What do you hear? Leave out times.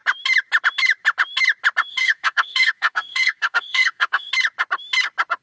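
Gray francolin calling: a few separate notes.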